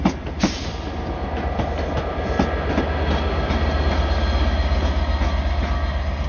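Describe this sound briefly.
Passenger train running slowly through the station, its wheels clicking quickly and unevenly over rail joints and pointwork as Mark 3 coaches pass.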